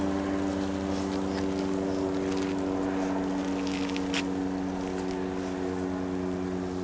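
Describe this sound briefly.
An engine running at one steady pitch, slowly growing fainter.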